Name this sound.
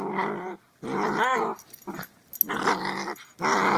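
dog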